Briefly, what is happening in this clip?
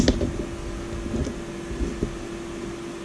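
Scattered light clicks and taps of small plastic and metal parts being handled and fitted by hand on an RC rock crawler's axles and driveshafts, over a steady low hum.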